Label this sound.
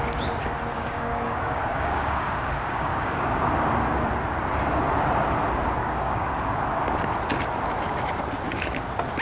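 footsteps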